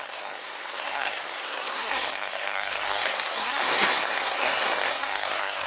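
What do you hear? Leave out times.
Electric motor and propeller of an FPV model airplane running at a steady pitch under power.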